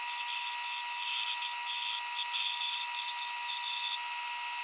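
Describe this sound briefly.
Wood lathe running with a steady high motor whine while a small wooden chess piece spins on it.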